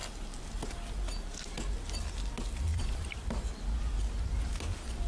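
Knife slitting a snake's belly open along its belly scales, with sharp clicks about once a second over a low rumble.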